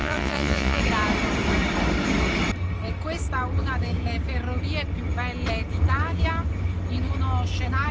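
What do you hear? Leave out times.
Indistinct chatter of many passengers inside a moving train carriage, over the train's running noise.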